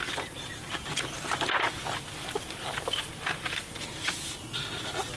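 Paper rustling and soft handling noises from a hardcover picture book as its page is turned, with one sharper paper flick about one and a half seconds in.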